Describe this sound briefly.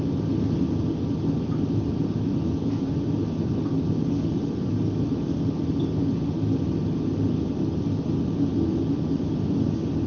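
Steady low rumble of room noise with a faint, thin, steady tone above it, unchanging throughout.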